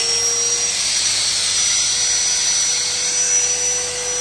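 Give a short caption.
Electric grinder running steadily on steel, with a harsh grinding hiss that strengthens and eases over several passes. The motor's hum sags a little in pitch as the blade is pressed to it.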